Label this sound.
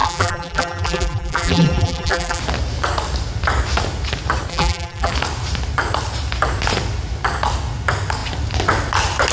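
table tennis ball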